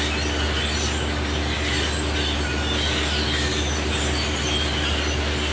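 A large flock of blackbirds calling in the treetops: a continuous mass of overlapping chirps, over a steady low hum.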